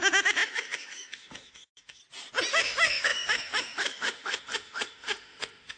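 A woman laughing hard in quick repeated bursts. She breaks off for a moment about one and a half seconds in, then laughs again.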